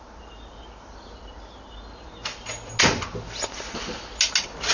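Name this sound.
rifle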